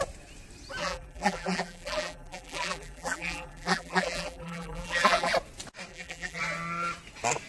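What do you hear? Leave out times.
A flock of domestic geese honking, with many short calls overlapping one after another.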